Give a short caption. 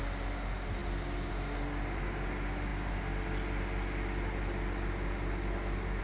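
Heavy diesel engine of the lifting equipment running steadily at raised speed under load, with a steady low hum of several tones.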